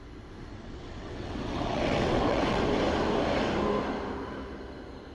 Sound effects > Vehicles
Sound recording of a tram passing by. Recording done in Hallilan-raitti, Hervanta, Finland near the tram line. Sound recorded with OnePlus 13 phone. Sound was recorded to be used as data for a binary sound classifier (classifying between a tram and a car).